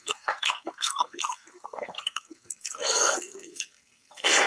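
Eating sounds: a hand squishes rice into mutton curry gravy with many short wet clicks, then a handful goes into the mouth with smacking and chewing. The loudest wet burst comes just before the end.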